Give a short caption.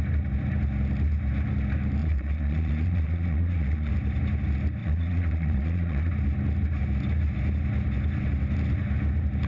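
Boat underway at cruising speed: a 250 hp Evinrude outboard motor running steadily, with wind and water noise from the aluminium Anytec 750 SPD hull crossing choppy water.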